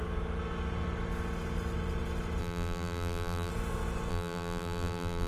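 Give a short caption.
Compact track loader's engine running steadily, powering the Vacuworx SL2 vacuum lifter's hydraulically driven vacuum pump as it draws vacuum on the lifting pad, with a steady low drone.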